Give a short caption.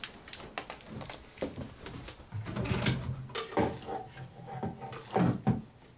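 Rummaging at a wooden bedside table: a drawer sliding and knocking, with small objects clattering and being handled.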